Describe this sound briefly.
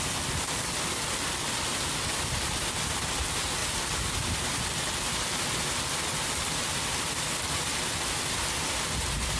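Steady rain pouring down, an even close hiss of drops.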